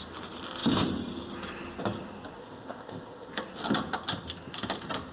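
A drawer of a DEXP RF-MN552DSY/BGI refrigerator being handled and slid: a run of clattering knocks and small clicks, with several louder knocks a second or two apart.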